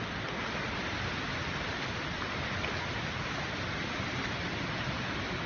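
Steady hiss of broken ice floes and slush drifting on the Glomma river, with a few faint ticks of ice, over a low wind rumble on the microphone.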